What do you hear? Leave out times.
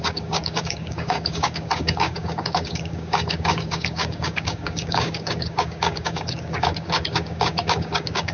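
A person chewing and biting into seasoned fried chicken and cheese balls, with dense small crunching and chewing clicks.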